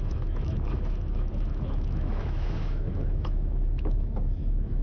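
Steady low rumble of the charter boat's engine, with a few sharp clicks from fishing tackle being handled at the reel about three and a half and four seconds in.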